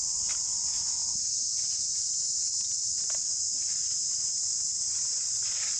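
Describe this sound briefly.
Steady, high-pitched chorus of insects buzzing without a break, with a few soft rustles and clicks.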